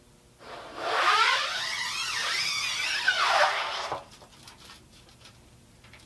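Metal scoop coater dragged up an emulsion-coated screen-printing mesh in one smooth stroke: a scraping drag with a wavering squeal, starting about half a second in and lasting about three seconds.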